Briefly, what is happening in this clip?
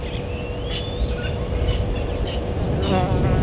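Outdoor bush ambience.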